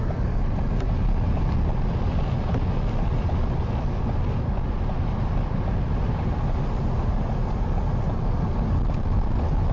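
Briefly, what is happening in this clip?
A car driving along at road speed, heard from inside the cabin: steady road and wind noise, a loud, even low rumble.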